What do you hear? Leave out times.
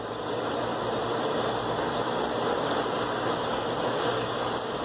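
Steady hum and rushing water of aquarium filters and air pumps running, with a couple of brief dropouts.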